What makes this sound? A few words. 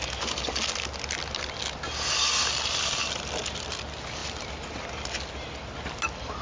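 outdoor ambience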